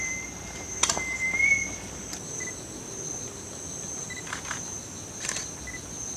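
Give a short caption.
Tropical forest ambience made of edited-together clips. First a steady high insect trill with a short whistle and a few light clicks.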